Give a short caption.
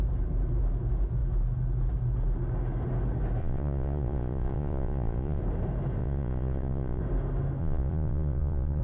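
Kurobe Gorge Railway's narrow-gauge electric train running, heard from the driver's cab.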